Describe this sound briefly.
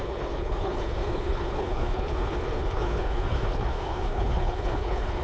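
Steady wind buffeting on the microphone over the rumble of bicycle tyres rolling along the road while riding.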